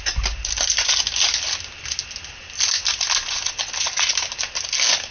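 Crinkling of plastic and foil packaging as trading card packs and cards are handled, in short rustling bursts, with a few soft thumps of things set down on the table near the start.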